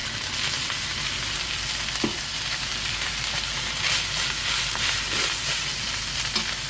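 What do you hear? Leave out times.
Food sizzling steadily in a frying pan over high gas heat, with a spatula stirring and a few sharp clicks of the utensil against the pan.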